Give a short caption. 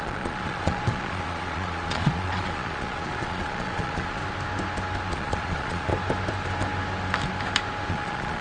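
Electric desk fan running with a steady hum and a thin constant whine, with scattered light clicks and taps from a brush and plastic bottle being handled.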